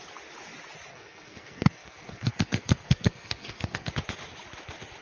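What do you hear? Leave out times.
Steady rushing outdoor background noise.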